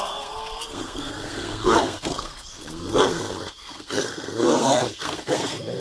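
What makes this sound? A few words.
dog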